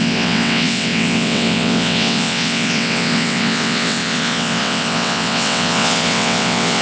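Pro Stock pulling tractor's diesel engine running flat out under load as it drags the weight-transfer sled, a loud steady engine note whose pitch wobbles up and down for a couple of seconds midway through the pull.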